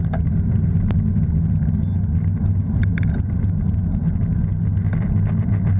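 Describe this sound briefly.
Steady, loud rumbling noise of a road bike descending on asphalt, recorded from the bike itself: wind on the microphone mixed with tyre rumble, with a few sharp clicks scattered through it.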